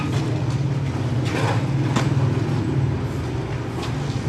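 Small motorcycle engine idling with a steady low hum, and a few light clicks about one and a half seconds in.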